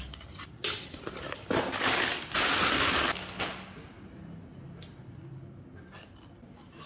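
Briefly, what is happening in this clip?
Cardboard box and plastic packaging rustling and crinkling as a tripod is unpacked, with scattered knocks.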